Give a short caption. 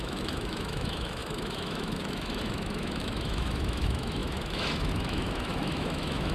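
Wind buffeting the microphone of a camera on a moving bicycle.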